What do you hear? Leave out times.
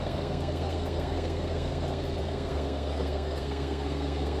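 Countertop blender motor running steadily while blending a thick green sauce with its lid off.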